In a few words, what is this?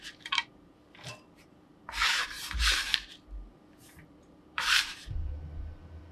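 scraping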